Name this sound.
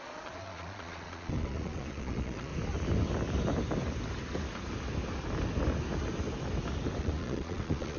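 wind and surf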